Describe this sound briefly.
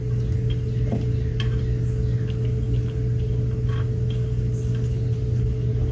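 Scattered faint metallic ticks and clicks as a bolt held on an extendable magnet is worked down into the thermostat-housing bolt hole, over a steady low background hum.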